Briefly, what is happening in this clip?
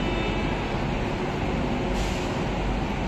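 WAP-7 electric locomotive standing with its pantograph raised, its blowers running with a steady loud rush and a faint high whine.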